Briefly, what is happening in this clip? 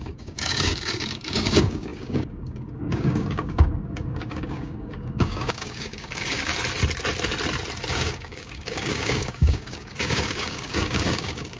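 Plastic food packaging rustling and crinkling as groceries are handled and unpacked from an insulated delivery bag.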